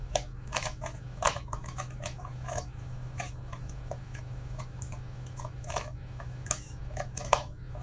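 Rubik's 3x3 cube being turned rapidly by hand in a speedsolve: quick, irregular clicking and clacking of the plastic layers as they turn, over a steady low hum.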